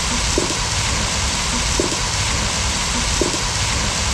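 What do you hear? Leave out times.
Chopped tomatoes frying in hot oil with onions and ginger-garlic paste in a wide black kadai.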